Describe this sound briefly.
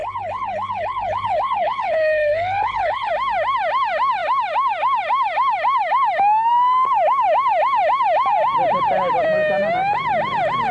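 Vehicle siren on a demining team's truck, sounded as a warning ahead of a controlled detonation of ordnance. It wails up.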